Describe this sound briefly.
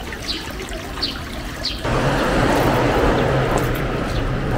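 Outdoor street ambience: a few short, high chirps over a low hum.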